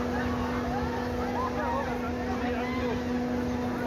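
Funfair din: a steady low machine hum from running ride machinery under a busy babble of many voices and calls.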